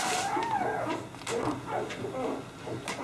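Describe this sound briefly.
Young Drentsche Patrijshond puppies whimpering and squeaking with high, wavering cries, with a few light clicks and knocks from handling.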